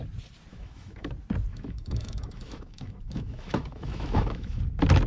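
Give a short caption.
Irregular knocks and thumps on a fishing kayak over a steady low rumble.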